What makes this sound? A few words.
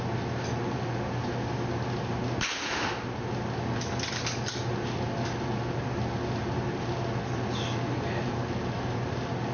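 rifle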